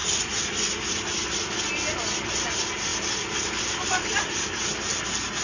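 Rapid, even scrubbing strokes, about five a second, as the cylinder liners of a Yuchai diesel engine block are cleaned and smoothed by hand during an overhaul. A faint steady hum runs underneath.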